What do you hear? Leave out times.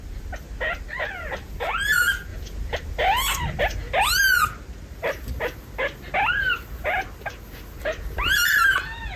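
Newborn kitten crying for its mother cat.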